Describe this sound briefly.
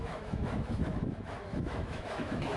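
Hammer striking nails into wood while a wooden strip is fixed to a plywood crate.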